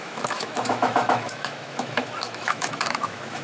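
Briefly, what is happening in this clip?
Industrial sewing machine stitching leather in several short runs of rapid ticking, stopping and starting as the panel is guided.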